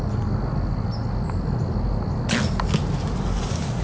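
Compound bow shot about two and a half seconds in: a sudden burst of string and limb noise at the release, then about half a second later a sharp crack as the arrow strikes the deer.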